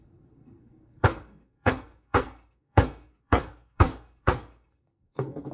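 Hammer striking to set rivets in a leather sheath strap: seven sharp blows about two a second, beginning a little over a second in.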